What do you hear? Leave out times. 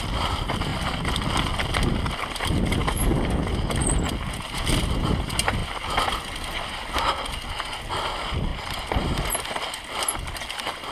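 Wind rushing over the microphone of a mountain bike on a fast descent, mixed with tyres and bike rattling over dirt and rocks; the rush rises and falls unevenly with speed.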